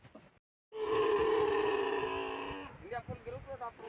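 Camel calf calling: a loud, long call of about two seconds, then a few short broken calls near the end. The sound drops out completely for a moment just before the long call starts.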